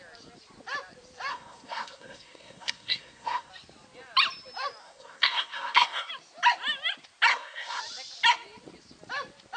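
A dog barking in a long series of short, high barks, about one or two a second, coming faster about two thirds of the way through.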